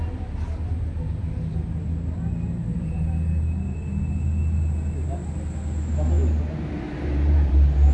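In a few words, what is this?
vehicle engine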